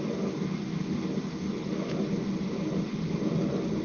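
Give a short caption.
16mm film projector playing back hand-painted film: a steady low rumble with a slight uneven swell.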